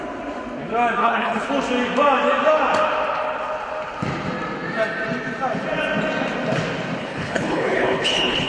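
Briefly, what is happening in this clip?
Futsal game in a sports hall: players' voices calling out, echoing in the hall, with the sharp knocks of the ball being kicked and bouncing on the hard floor.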